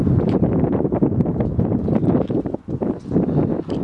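Wind buffeting the camera's microphone outdoors: a loud, gusty low rumble that starts suddenly.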